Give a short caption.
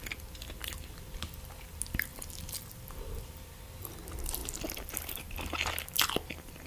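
Close-miked chewing of a mouthful of green pesto spaghetti, full of short wet mouth clicks and lip smacks.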